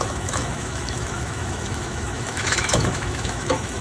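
Fried lollipop chicken pieces being dropped into a frying pan of hot sauce: a steady sizzle, with a few soft thumps and clacks as pieces land, the loudest about three seconds in.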